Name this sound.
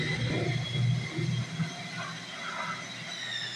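whistle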